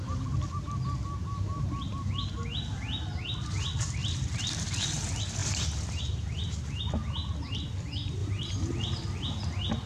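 A bird calling a long, even series of short notes that drop in pitch, about three a second, starting about one and a half seconds in. Near the start, a brief faster run of lower notes.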